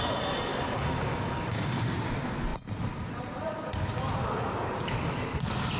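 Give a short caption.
Indoor volleyball game in an echoing hall: players' voices talking and calling.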